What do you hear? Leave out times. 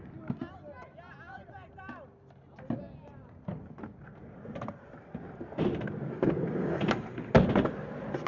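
Skateboard wheels rolling on concrete, with sharp clacks of the board hitting the ground.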